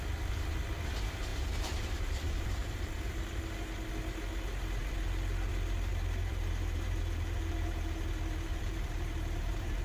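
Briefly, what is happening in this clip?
Dennis Trident double-decker bus's diesel engine and transmission running under way, heard from inside on the upper deck. The engine note shifts as the bus drives.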